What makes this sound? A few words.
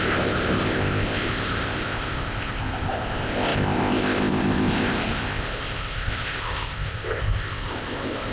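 ocean waves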